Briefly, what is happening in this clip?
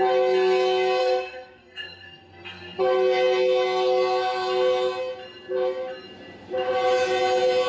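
Metrolink commuter train departing.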